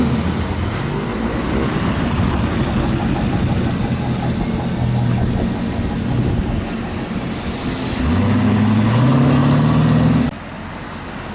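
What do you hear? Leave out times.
Several cars driving away one after another, heard in short clips that change abruptly: each engine accelerates past, its pitch rising and falling through revs and gear changes.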